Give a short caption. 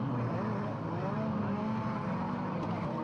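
Several banger racing cars' engines running and revving together, their pitches rising and falling throughout as the cars race round the track.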